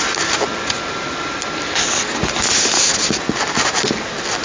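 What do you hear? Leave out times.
Soft scattered clicks and rustles.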